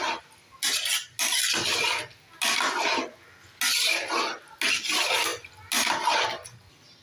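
A spoon stirring rice and chicken in broth in a metal pot, scraping and knocking against the pot in about seven strokes roughly a second apart.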